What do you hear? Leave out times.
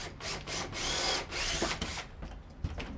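Cordless drill boring holes into an aluminum storefront door frame. First comes a string of short trigger pulses.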